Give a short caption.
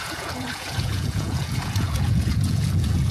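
Water splashing and churning in a concrete pond tank as people wade in and grab at a large carp thrashing to get away.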